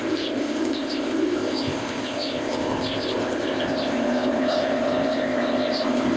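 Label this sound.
drone and birds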